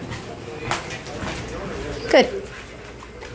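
Dogs moving about on a hardwood floor, with faint scuffs and taps throughout. A woman's voice says "good" once, about halfway through, and this is the loudest sound.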